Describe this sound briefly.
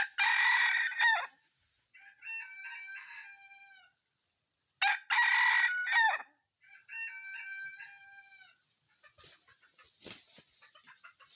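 Red junglefowl crowing.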